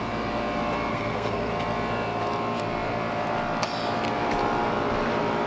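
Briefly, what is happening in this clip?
Steady mechanical drone made of several fixed tones, like a running engine or motor, growing gradually louder.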